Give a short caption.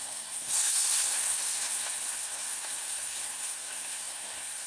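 Ghiya kofta balls deep-frying in hot oil in a kadai, a steady sizzle.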